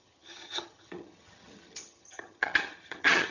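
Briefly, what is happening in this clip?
Scattered clicks, knocks and short scrapes from hands working a home-built motorized chain-drive bench vise: turning its control knob and handling the steel jaw.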